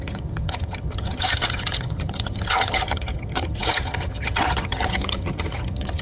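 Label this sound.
pack wrapper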